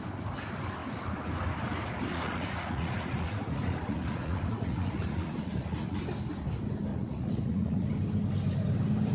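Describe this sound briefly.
Freight train tank cars rolling past close by, steel wheels clicking over rail joints with a thin high-pitched flange squeal.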